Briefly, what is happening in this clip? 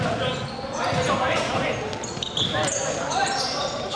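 A basketball bouncing on a hardwood gym floor as players dribble, with short high sneaker squeaks among the thuds, echoing in a large indoor hall.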